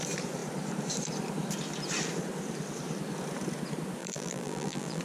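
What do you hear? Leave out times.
Irregular sharp clicks and small ticks from handling a spinning rod and reel while fishing, over a steady low background hiss.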